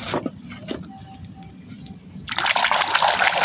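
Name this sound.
water splashing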